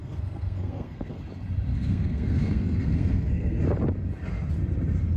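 Long freight train pulled by diesel locomotives rolling past with a steady low rumble that grows louder about one and a half seconds in, with wind on the microphone.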